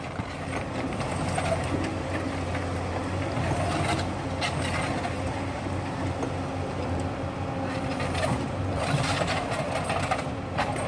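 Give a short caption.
Crawler excavator's diesel engine running steadily as its bucket works in the sand.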